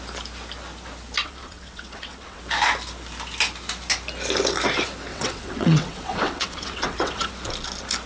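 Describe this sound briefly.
Close-miked chewing and wet mouth smacking of someone eating boiled seafood, with scattered sharp clicks.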